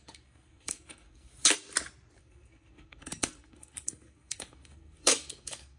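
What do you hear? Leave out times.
A cardboard product box handled by hand on a wooden surface: a string of irregular taps, knocks and clicks as it is turned and set down.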